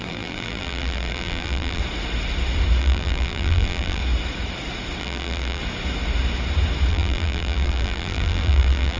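Wind buffeting the microphone: an uneven low rumble that builds about half a second in, over a steady faint hiss.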